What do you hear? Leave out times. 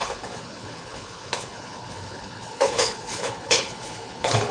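Metal moi-moi cups clinking and knocking against a stainless steel cooking pot and against one another as they are set into it one after another. The clanks are irregular and separate, each with a short metallic ring.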